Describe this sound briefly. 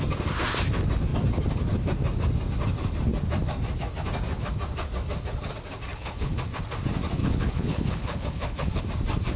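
Two QJ-class 2-10-2 steam locomotives double-heading a heavy freight train up a steep grade, their chimney exhaust beats coming fast and steady.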